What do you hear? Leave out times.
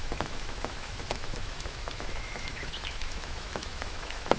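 Steady rain with many close, irregular drops and drips striking hard surfaces.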